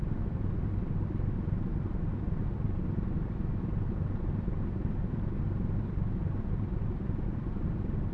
Sound effects > Other mechanisms, engines, machines
250801 194635 PH Ferry boat engine and exhaust system
Ferryboat engine and exhaust system. Recorded between Calapan city and Batangas city (Philippines), in August 2025, with a Zoom H5studio (built-in XY microphones). Fade in/out applied in Audacity.